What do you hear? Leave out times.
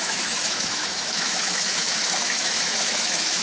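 Steady splashing of an artificial stone waterfall fountain, its thin streams falling over rock ledges into a shallow pool.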